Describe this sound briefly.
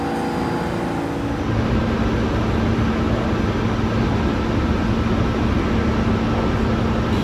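New York City subway train running: a steady rumble with a constant low hum.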